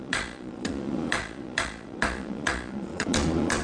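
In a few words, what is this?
hammer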